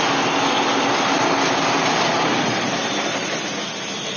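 Farm machinery running steadily: a rushing hiss over a faint low hum, easing off a little after about two and a half seconds.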